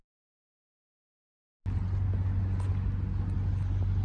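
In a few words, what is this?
vehicle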